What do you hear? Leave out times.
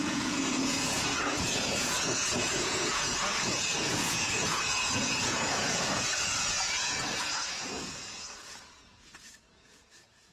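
Loud motor-driven machine running, with irregular cracking and knocking over a steady hum.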